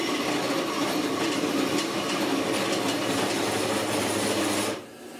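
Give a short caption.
Scattered clicks and knocks of a clamp and a steel piece being handled.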